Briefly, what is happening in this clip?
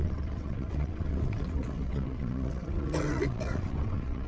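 Steady low rumble of a vehicle driving.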